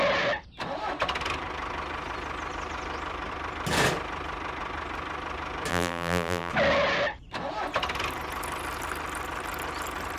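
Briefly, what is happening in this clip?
Tractor engine running steadily.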